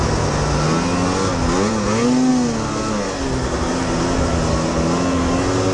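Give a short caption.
Snowmobile engine running under way, its pitch rising and falling several times as the throttle is worked, over a steady rushing noise.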